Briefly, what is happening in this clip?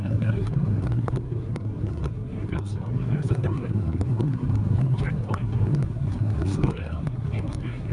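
Steady engine and road rumble heard from inside a moving car's cabin, with voices talking now and then over it.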